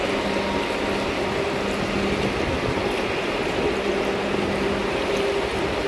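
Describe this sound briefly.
Steady hum and rumble of a passing Ever Golden-class 20,000-TEU container ship's machinery, with a few held hum tones over the wash of water and wind.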